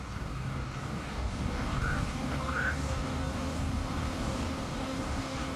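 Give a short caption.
The 2014 Haima M3's 1.5-litre inline-four idling steadily, heard from outside the car.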